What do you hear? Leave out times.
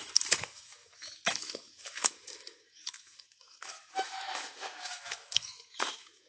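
Footsteps crunching through dry leaves and twigs: irregular crackles and snaps at an uneven pace.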